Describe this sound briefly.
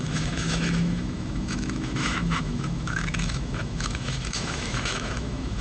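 Scissors cutting through a sheet of faux leather, a faint run of snips with three sharper clicks from the blades.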